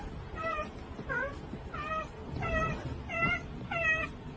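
A cat meowing over and over in short, high-pitched calls, about eight in a row and evenly spaced, roughly one every two-thirds of a second.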